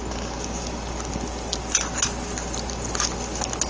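A few light clicks and rustles of small objects shifting in a bag as a Chihuahua noses through it. The sharpest come about two seconds in and in a cluster near the end.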